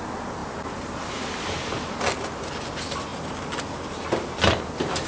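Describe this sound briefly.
Salt bread rolls handled on a wire cooling rack: faint crackles of the crust and a few light taps.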